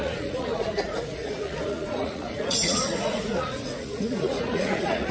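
Background chatter of a bar crowd, many voices talking at once, with a brief high clink about two and a half seconds in.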